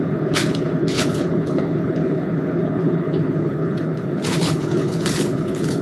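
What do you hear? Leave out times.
Baking paper crinkling as it is peeled back from a loaf cake.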